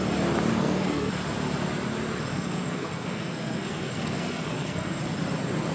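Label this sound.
engine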